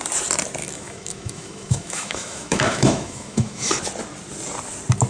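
Hardcover books being handled: covers sliding and rubbing against each other, with scattered taps and knocks, the sharpest about three seconds in.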